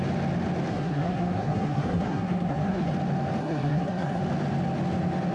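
Diesel switcher locomotives heading a loaded ore pellet train, their engines running steadily as they approach slowly. A steady high whine sits above the engine sound.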